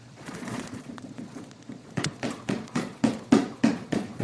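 Quick series of sharp taps and clicks from hands working a home printer's casing and power button, about four a second, starting about two seconds in.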